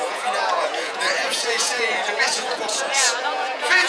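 Several people talking at once: overlapping crowd chatter, with no single voice clear.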